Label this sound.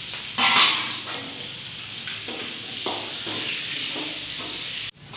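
frying food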